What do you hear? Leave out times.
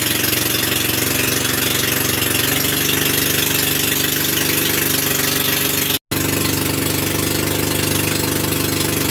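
Inboard engine of a motorised wooden outrigger boat (bangka) running steadily under way, a continuous low drone over a hiss.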